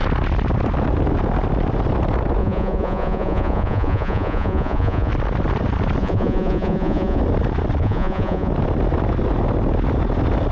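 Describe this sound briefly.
Steady, heavy wind rumble on the microphone of a moving motorcycle, with the bike's running and road noise mixed in on a rough dirt track.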